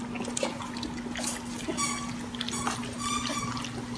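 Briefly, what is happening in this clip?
Litter of three-week-old Lab-mix puppies lapping and slurping wet puppy mush from a stainless steel saucer feeding pan: many small wet licking clicks.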